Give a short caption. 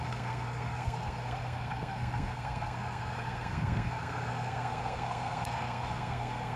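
Case IH 2388 combine harvester running steadily as it cuts oilseed rape: an even drone of its diesel engine and threshing machinery.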